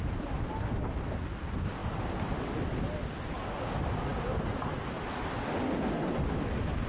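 Rushing white water of a small rapid on the Ganges, with wind buffeting the microphone.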